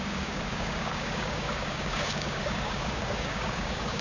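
Steady outdoor rushing noise, with a few faint scrapes and ticks as soil is scooped by hand from the mouth of a tarantula burrow.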